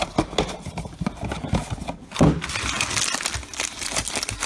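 Foil trading-card pack wrappers crinkling and crackling as they are handled, with one loud thump about two and a half seconds in.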